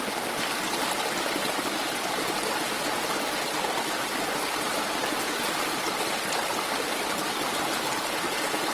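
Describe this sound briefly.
Creek water trickling over rocks in a small cascade into a pool, a steady, unbroken sound of running water.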